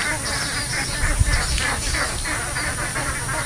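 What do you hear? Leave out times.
Many short animal calls, repeating over and over at a distance, over a low steady rumble.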